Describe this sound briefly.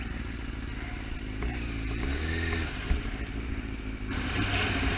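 Yamaha R6 sport bike's inline-four engine, heard from the rider's camera, running in city traffic, its pitch rising and falling as it speeds up and slows. Occasional short knocks and scrapes.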